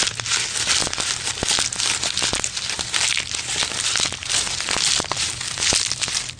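Giraffes browsing on leafy branches: irregular rustling and crackling of leaves and twigs as they are pulled and stripped.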